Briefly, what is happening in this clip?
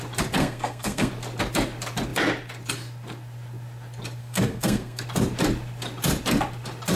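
Carpet being worked onto the tack strip along a wall: an irregular run of sharp knocks and taps.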